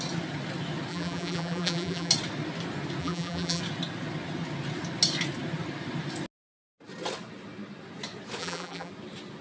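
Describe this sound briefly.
A metal ladle clinking and scraping against a stainless-steel wok as sliced shallots and garlic fry in oil, over a steady low hum.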